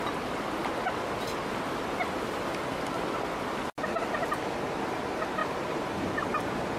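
Chickens clucking in short, scattered notes over a steady faint hiss; the clucks come thicker after a brief break about three and a half seconds in.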